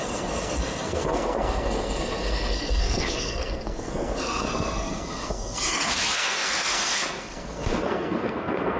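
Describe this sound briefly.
A firework rocket's fuse sizzles and sprays sparks.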